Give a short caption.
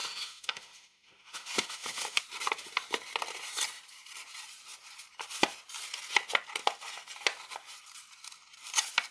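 Sheet of stiff, textured Grainy origami paper rustling and crinkling as hands fold and shape it, with many irregular sharp crackles and clicks as the layers are creased and pressed.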